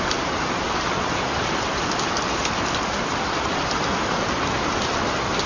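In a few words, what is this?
rain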